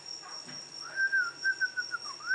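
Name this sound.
whistle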